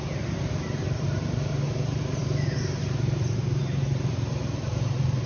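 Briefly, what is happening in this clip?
Outdoor ambience: a steady low hum under scattered faint bird chirps and short falling calls.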